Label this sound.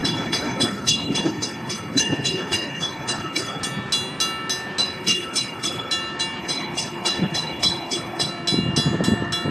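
train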